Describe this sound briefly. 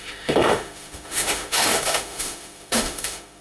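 Cardboard packaging being handled as a box is opened: an irregular run of short scrapes, rustles and light knocks.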